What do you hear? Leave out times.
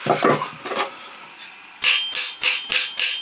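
Small hammer tapping glued wooden wedges into the kerf at the top of a birch axe haft, driving a cross wedge to lock the handle in the axe head's eye.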